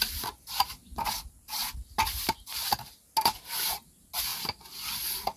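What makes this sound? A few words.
trowel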